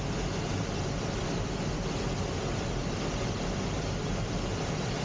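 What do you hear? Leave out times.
Steady rush of air streaming over a glider in flight, heard inside the closed cockpit with no engine. It keeps an even level, with no breaks or sudden sounds.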